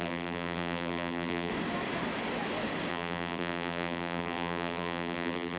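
Empty coal hopper cars of a freight train rolling past: a steady, unbroken rumble of steel wheels on the rails.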